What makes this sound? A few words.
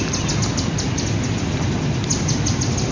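insect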